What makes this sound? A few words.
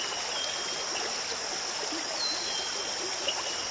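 noise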